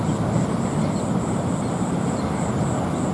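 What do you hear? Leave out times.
Outdoor ambience: a steady low rumble with a faint, high, evenly pulsing trill above it.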